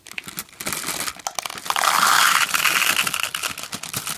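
Plastic-film M&M's bag crinkling as candy-coated chocolates pour out of it and patter into a clear plastic cup, with a dense run of small clicks, loudest about one and a half to two and a half seconds in.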